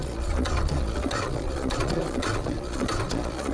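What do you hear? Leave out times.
Domestic sewing machine stitching elastic onto fabric.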